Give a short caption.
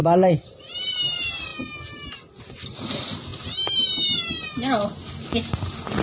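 A small young animal crying: three long, high-pitched cries that slide down in pitch.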